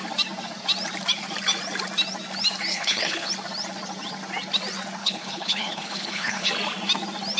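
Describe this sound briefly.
Wetland ambience: a steady low hum under a constant scatter of short chirps and ticks from small animals.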